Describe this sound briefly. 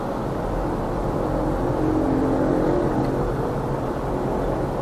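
Car driving in traffic: steady engine and tyre noise.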